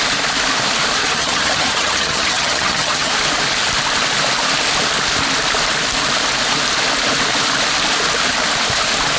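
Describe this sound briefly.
Small mountain waterfall cascading down a rock face into a shallow pool: a steady, even rush of falling and splashing water.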